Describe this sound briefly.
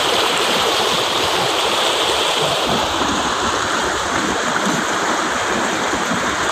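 Swollen rainwater stream rushing and churning as white water past bamboo poles.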